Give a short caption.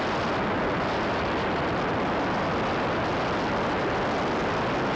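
Loud, steady rush of air over the onboard camera's microphone on an RC glider in flight. It is a dense noise with no clear motor tone.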